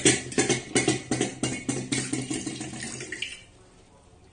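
Water splashing and pouring: a quick run of splashes for about two seconds, then a steady trickle that fades out.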